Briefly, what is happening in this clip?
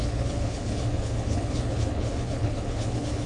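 A steady low mechanical hum.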